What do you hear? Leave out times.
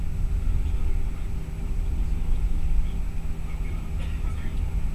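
Bus cruising at highway speed, heard from inside the cabin: a loud, steady low engine drone and road rumble.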